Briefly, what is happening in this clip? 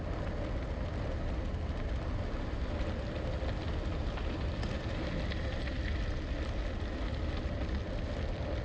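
Gravel bike being ridden: tyres rolling over the ground in a steady, unbroken noise with a heavy low rumble.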